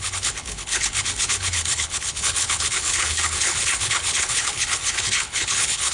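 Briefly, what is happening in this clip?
A brush scrubbing fast over a laptop motherboard wet with isopropyl alcohol, cleaning the pins of the Super IO chip.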